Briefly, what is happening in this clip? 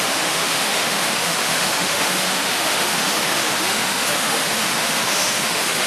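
Steady rain falling, an even, unbroken patter of many drops at a constant level.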